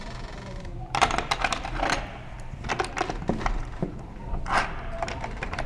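A metal door chain being unhooked from its slide track: the chain rattles and clinks in a string of sharp metallic clicks, starting about a second in.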